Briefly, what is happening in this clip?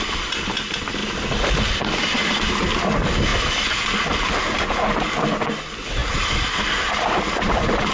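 Mountain bike rolling fast down a rocky dirt singletrack: tyres on dirt and stones, with the bike knocking and rattling over bumps throughout. Wind buffets the microphone.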